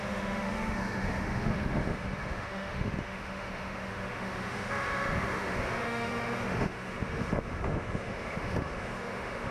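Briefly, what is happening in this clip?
Diesel engines of a Hitachi EX3600 mining excavator and Cat 785C haul trucks running steadily.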